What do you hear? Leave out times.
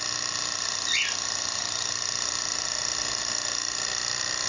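Small model Stirling engine running steadily, its crank, piston and flywheel giving a fast, even mechanical rattle.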